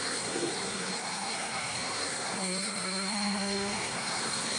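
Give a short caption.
Bissell upright vacuum cleaner running steadily as it is pushed over carpet: a continuous motor drone with a thin high whine over it.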